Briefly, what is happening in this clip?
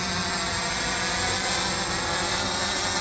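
Quadcopter's propellers and motors buzzing as it hovers and manoeuvres, the pitch wavering up and down as the motor speeds change.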